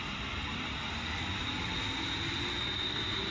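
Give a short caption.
Class 350 Desiro electric multiple unit moving past along the platform. Its traction motors whine in several tones that climb steadily in pitch as the train gathers speed.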